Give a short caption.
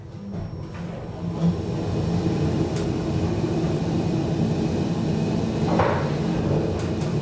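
KONE TranSys machine-room-less traction elevator car travelling between floors.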